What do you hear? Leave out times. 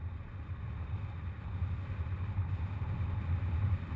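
Wind rushing over the microphone of a paraglider pilot's camera in flight, a steady low rumbling rush.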